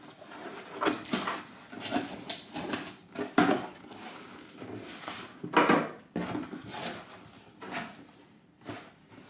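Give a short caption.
Tap water running into a stainless steel sink while a soap dispenser is rinsed under the stream.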